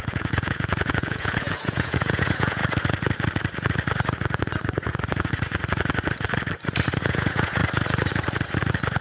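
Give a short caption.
A man imitating an engine with his mouth: a long, rapid tongue trill into the microphone, steady with a couple of brief breaks.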